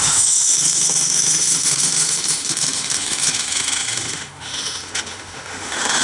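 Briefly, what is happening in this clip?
Hand-held steel turning tool cutting into a wooden workpiece spinning on a wood lathe: a steady hissing scrape of wood being hollowed, with a low steady hum underneath.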